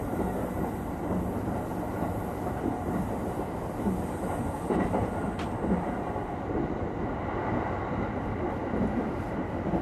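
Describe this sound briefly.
Steady interior ambience of a Japanese electric commuter train car standing at a station with its doors open.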